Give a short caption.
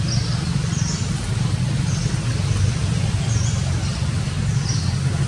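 A steady low rumble.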